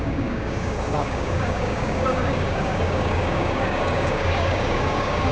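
Volvo B11R double-decker bus's 11-litre straight-six diesel running close by with a steady low rumble. An even hiss joins it about half a second in.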